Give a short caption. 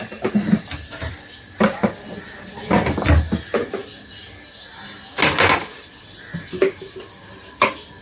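Irregular hard plastic clunks and knocks as the lid and parts of a Philips Avent electric steam sterilizer and baby bottles are handled and set down.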